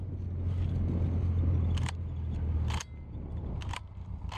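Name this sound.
footsteps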